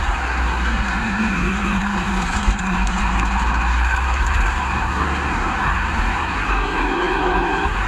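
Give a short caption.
Race motorcycle engine at speed heard from on board.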